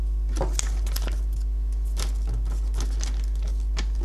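Light, scattered clicks and taps of hands handling the white cardboard iPad box and its tray, over a steady low electrical hum.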